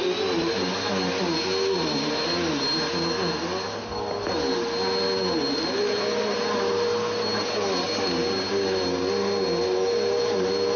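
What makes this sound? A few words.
vacuum cleaner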